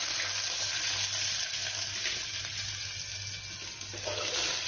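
Chopped onion and ginger dropped into hot mustard oil in a metal pot, sizzling with a sudden hiss that eases slightly. From about four seconds in, a metal spoon stirs and clicks against the pot.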